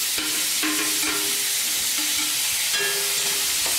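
Vegetables sizzling in a hot metal kadhai as shredded cabbage is tipped in and stirred with a metal slotted spatula, a steady frying hiss with a few light scrapes.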